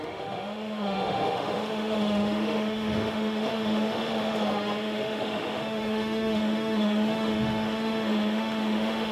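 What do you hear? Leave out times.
A few light clicks as the lid goes onto the jug.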